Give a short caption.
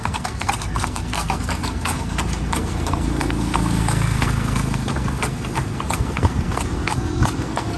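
Hooves of a horse pulling a calèche (horse-drawn carriage) clip-clopping on a paved street in a steady, even rhythm, over a low rumble from the road.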